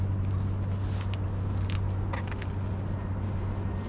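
A steady low motor hum, with a few brief scratches and taps as a kitten bats at a feather wand toy on concrete.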